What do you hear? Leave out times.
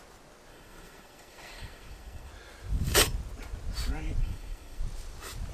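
A Pro Plugger turf plugging tool is driven into the lawn underfoot and pulled out again, cutting out plugs of grass.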